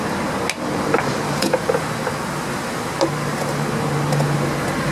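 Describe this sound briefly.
Scissors snipping through a thin plastic 2-litre bottle: scattered sharp snips and crackles of the plastic.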